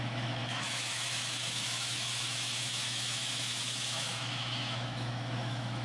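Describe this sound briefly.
Espresso machine in use: a steady low hum.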